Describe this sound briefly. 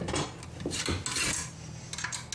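AK-47 rifle being field-stripped by hand: a string of metal clicks, clacks and knocks as the dust cover, recoil spring and bolt carrier come off and are set down on a wooden bench.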